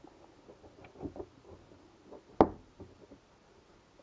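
Light clicks and taps of metal parts being seated on the shaft of an RS800 CVT riding-mower transaxle as the ball-bearing cover is pressed into place, with one sharp knock a little past halfway.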